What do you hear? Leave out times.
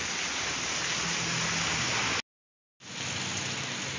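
Very heavy rain pouring down onto a road and roofs, a steady hiss of falling water.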